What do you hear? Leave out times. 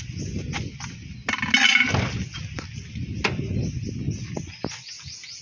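Scattered knocks and clatter from hand work on the vehicle's front suspension.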